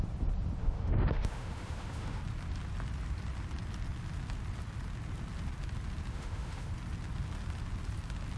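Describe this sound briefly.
Wind buffeting the microphone.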